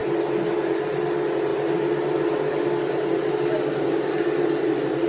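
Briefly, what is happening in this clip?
A steady machine hum with a constant pitch, unchanging throughout.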